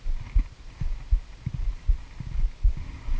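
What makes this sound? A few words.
microphone rumble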